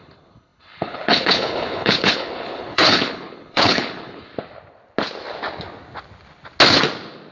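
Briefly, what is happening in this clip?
Handgun fired with a muzzle brake: about two dozen sharp shots, mostly in pairs and short strings.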